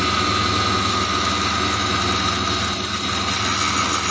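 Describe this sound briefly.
Valve refacing machine running: its electric motor and belt-driven chuck spin a Lycoming O-320 intake valve against the grinding wheel to re-bevel the valve face at 30 degrees.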